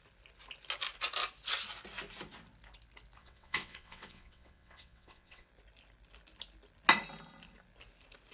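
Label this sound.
plastic container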